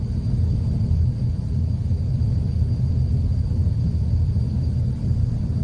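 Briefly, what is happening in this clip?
Steady low rumble of road and engine noise heard from inside a moving vehicle's cabin, with a faint, thin high whine over it.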